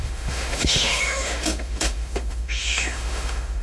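A ginger cat meowing twice, the first call about a second in and the second near three seconds. A sharp knock just before the first meow is the loudest sound, followed by a couple of fainter clicks.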